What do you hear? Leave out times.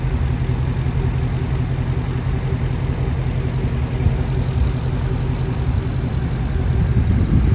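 2018 Shelby GT350's 5.2-litre flat-plane-crank V8 idling steadily with the hood up.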